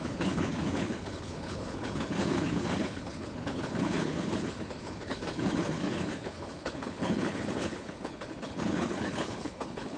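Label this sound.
freight train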